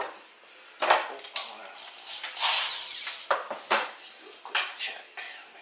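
Metal tools and drill bits clinking, knocking and scraping on a wooden workbench: a run of sharp separate clicks with a longer scraping rattle in the middle.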